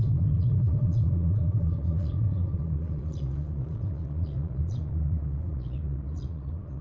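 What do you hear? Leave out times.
A vehicle passing by.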